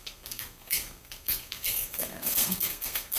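Handling noise from a makeup brush and its packaging: a few scattered light clicks and taps.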